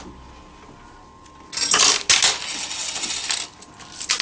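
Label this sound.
coins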